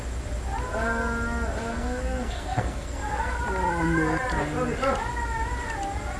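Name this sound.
voice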